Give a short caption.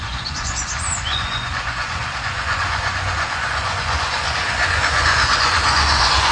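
00 scale model steam locomotive and coaches running along the rails.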